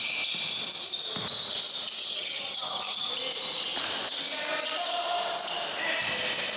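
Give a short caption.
A basketball bouncing on a gym court amid the overlapping voices of players and spectators, all echoing in a large hall, with two stretches of louder crowd noise.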